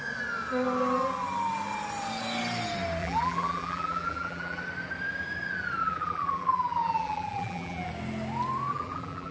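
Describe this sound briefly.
Emergency vehicle siren on a responding Cincinnati Fire Department unit, sounding a wail.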